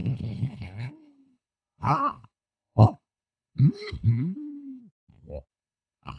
Crazy Man Noises 2
A man peeking out of a hole in the ground. Talk to him, hm?
vocal, male, strange, voice, man, crazy, funny, rpg